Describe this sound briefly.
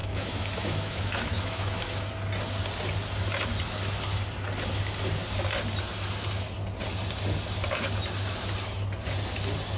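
Automatic cartoning machine on a cosmetics packaging line running: it folds cartons and inserts the folded leaflet and bottle.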